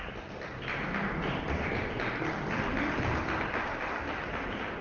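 Audience applauding: many hands clapping, starting suddenly, growing fuller about a second in, then slowly tapering.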